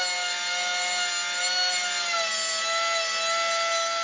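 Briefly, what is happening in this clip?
Compact trim router spinning up and cutting into plywood. Its high motor whine sags and recovers as the bit takes load.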